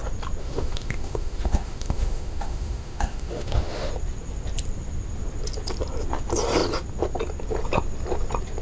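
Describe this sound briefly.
Close-miked chewing and biting of chicken gizzards in curry with rice: wet mouth sounds with frequent sharp, irregular clicks and smacks.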